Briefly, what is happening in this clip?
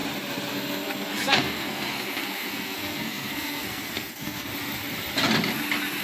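Hydraulic excavator's diesel engine running steadily as its bucket digs through an earthen dam, with water rushing through the breach.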